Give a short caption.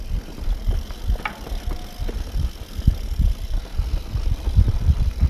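Mountain bike riding over rocky dirt singletrack: a steady low rumble with many short knocks and rattles from the bike going over stones, and wind rumble on the microphone.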